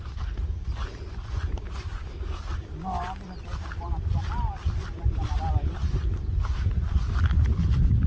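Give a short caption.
Footsteps swishing through grass and low weeds as a person walks, with wind rumbling on the microphone.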